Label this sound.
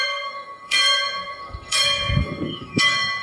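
level crossing bell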